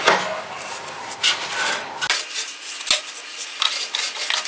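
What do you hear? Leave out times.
Toothbrush scrubbing the dust-caked condenser coil of a GE side-by-side refrigerator: irregular scratching of bristles against the metal coil grid, knocking loose built-up dust. Several sharper clicks stand out.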